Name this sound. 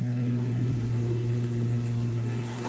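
car engine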